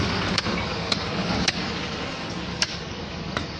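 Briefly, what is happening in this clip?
Butcher's cleaver chopping beef on a wooden chopping block: about six sharp, separate knocks at an uneven pace.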